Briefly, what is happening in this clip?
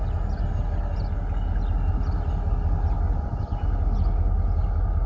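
EMD diesel-electric locomotive running as it moves slowly away down the line, a steady low rumble.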